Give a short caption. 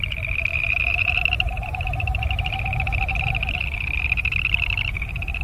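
A chorus of boreal chorus frogs.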